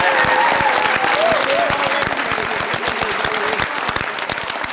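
Audience applauding, many hands clapping densely and fading off toward the end. A wavering tone sounds faintly over the clapping in the first half.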